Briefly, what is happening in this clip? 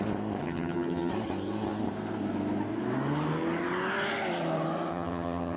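A car engine revving hard as the car accelerates away, its pitch climbing in several rising sweeps before settling to a steadier tone.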